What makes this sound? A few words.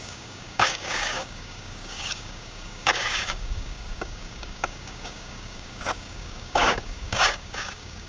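trowel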